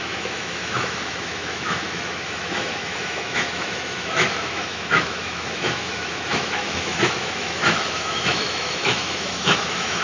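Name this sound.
passenger train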